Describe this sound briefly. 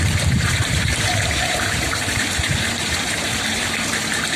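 Water trickling steadily.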